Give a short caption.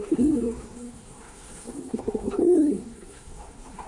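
Domestic pigeons cooing.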